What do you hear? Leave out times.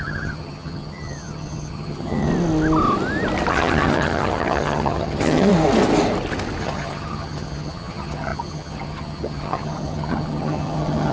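Night ambience of insects calling in short repeated pulses.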